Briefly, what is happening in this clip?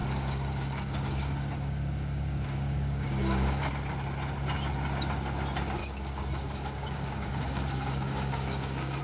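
Diesel engines of heavy earthmoving machinery running steadily under work, with scattered metallic clicks and squeaks.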